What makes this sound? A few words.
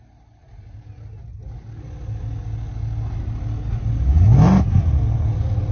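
car engine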